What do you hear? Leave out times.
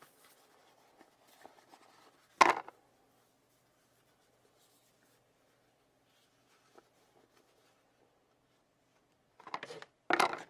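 Hands handling a cardboard presentation box.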